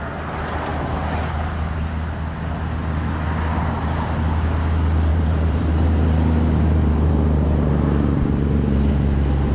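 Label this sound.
car engine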